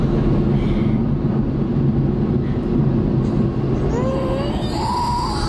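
Automatic car wash machinery and water spraying on the car, heard from inside the cabin as a loud, steady rumble. A high wavering voice rises over it near the end.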